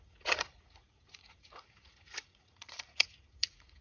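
Pistol being loaded and readied: a series of short metallic clicks and scrapes as a magazine is seated and the slide worked, with the two sharpest clicks close together near the end.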